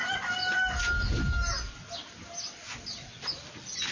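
A rooster crowing once: one long call of about a second and a half, beginning just after the start, with a low rumble under its middle. Small birds chirp faintly in the second half.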